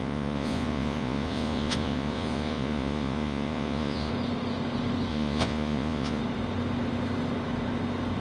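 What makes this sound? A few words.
hum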